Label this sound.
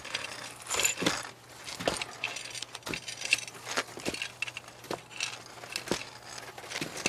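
footsteps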